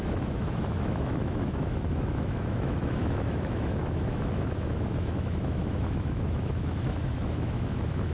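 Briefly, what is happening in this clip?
Harley-Davidson XL1200R Sportster's air-cooled V-twin engine running steadily under way, with wind rushing over the microphone.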